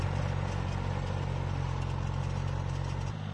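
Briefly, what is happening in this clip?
Yanmar compact diesel tractor engine running steadily under load as it drives a rear rotary tiller through the field.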